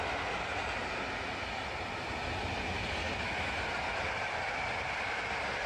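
Passenger coaches of an express train passing at speed behind an electric locomotive: a steady rush and rumble of wheels on the rails.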